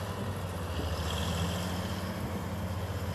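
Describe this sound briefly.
Heavy diesel engine of an earthmoving machine clearing snow, running steadily.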